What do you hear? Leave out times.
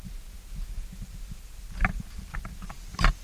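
Camera handling noise: a low rumble with a few scattered short knocks and scuffs as the camera is moved about and shoes shift on concrete.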